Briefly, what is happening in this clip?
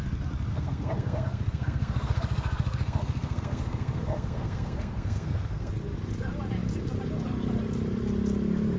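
Motorcycle tricycle engines running close by in the street, a steady low rumble with background voices.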